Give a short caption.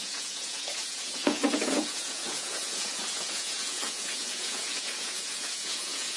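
Pelmeni frying in oil in a pan: a steady sizzle.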